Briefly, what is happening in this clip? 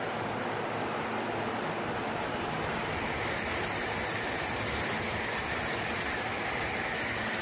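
Sotetsu electric commuter train at a station platform: a steady hiss of the stopped train.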